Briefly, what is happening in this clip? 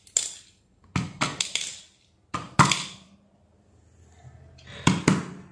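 Small metal parts of a cordless drill's planetary gearbox clattering and rattling as the housing is handled and knocked, in about five short bursts of sharp clicks and knocks with pauses between.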